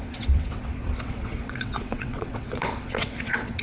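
A small child chewing and crunching food close to the microphone: faint, scattered mouth clicks and crunches, with a few sharper clicks near the end, over a faint steady hum.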